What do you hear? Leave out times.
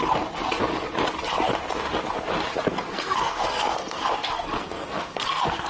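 Ice being crunched and chewed close to clip-on microphones: a dense, continuous run of crackling crunches and sharp clicks from two eaters at once.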